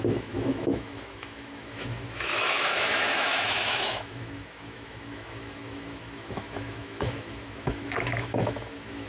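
Dry macaroni poured from its cardboard box into a saucepan, a rushing rattle lasting about two seconds near the middle, with knocks from the box and pot before and after.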